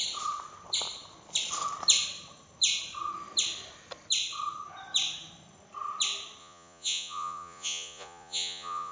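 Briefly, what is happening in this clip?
Birds calling.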